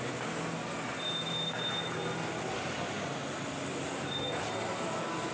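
Kyosho Mini-Z 1:28-scale electric RC cars racing on a carpet track. Their small electric motors make a steady whir, with a thin high whine that rises out of it twice and fades.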